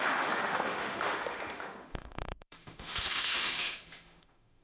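Applause, dense clapping that fades away over the first two seconds. Then comes a brief low thump with a dropout, and about three seconds in a short high hissing swish.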